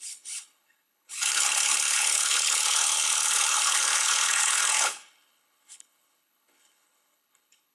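Power drill working in the wooden rafters: three quick trigger blips, then held on steadily for almost four seconds and stopped sharply.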